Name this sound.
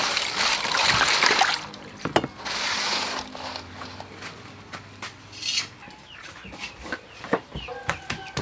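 pouring water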